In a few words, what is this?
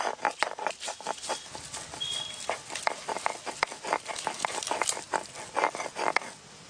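grinding stone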